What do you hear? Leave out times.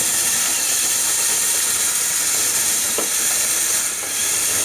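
Lego Technic tracked vehicle driving, its four Power Functions XL motors and tracks making a steady hissing whir.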